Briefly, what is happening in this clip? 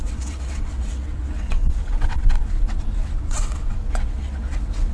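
Handling noise: scattered clicks, taps and scrapes as a hard plastic card holder and cardboard hobby boxes are moved about on a table, over a steady low hum.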